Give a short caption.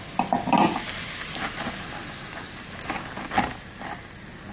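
A metal table knife clicking and scraping against the non-stick plate of a heart-shaped electric waffle iron as a cooked waffle is pried loose and lifted out.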